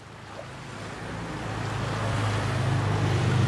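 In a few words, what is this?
rushing noise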